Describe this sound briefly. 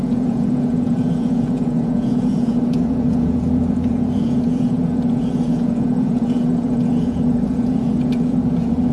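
A steady low hum with one constant tone, unchanging throughout.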